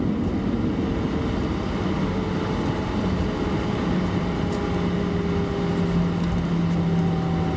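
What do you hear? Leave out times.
Cabin noise of an Airbus A319-112 on its landing rollout, ground spoilers raised: a loud, steady rumble of the wheels and the CFM56 engines.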